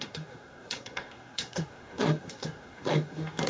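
Irregular sharp clicks and light knocks, a few a second and uneven in spacing, over a faint steady hum.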